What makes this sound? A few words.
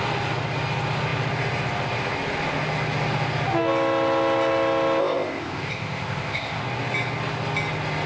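diesel locomotive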